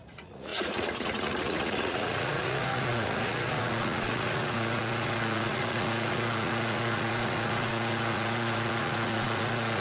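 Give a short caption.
Briggs and Stratton lawnmower engine pull-started on starting fluid sprayed into the carburetor.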